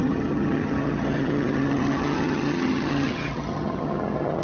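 Turbocharged 5.3-litre V8 of a 1968 Pontiac GTO heard from inside the cabin, pulling under acceleration. The engine note climbs, holds for a couple of seconds, then drops away about three and a half seconds in as the revs fall.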